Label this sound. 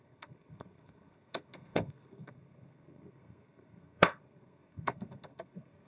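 clicks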